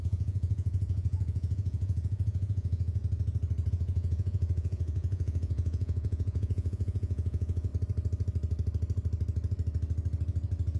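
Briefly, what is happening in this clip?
Yamaha NMAX scooter's single-cylinder engine idling steadily through an aftermarket exhaust.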